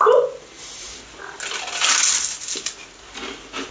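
A short, loud "boop" with a falling pitch as two wafer pieces are touched together in a toast, followed by quieter crunching and chewing of a crumbly wafer.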